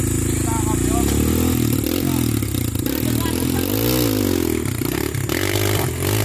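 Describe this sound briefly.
Rusi trail motorcycle engine revving in repeated rises and falls under load on a steep dirt climb.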